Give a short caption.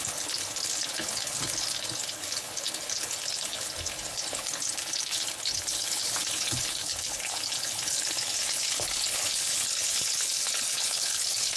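Slices of onion Leberkäse frying in clarified butter (Butterschmalz) in a nonstick pan: a steady crackling sizzle. An orange plastic slotted spatula scrapes and turns the slices, adding a few light clicks.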